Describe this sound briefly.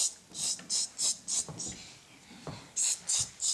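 Children whispering.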